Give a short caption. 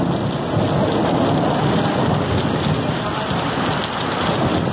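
Heavy rain pouring down.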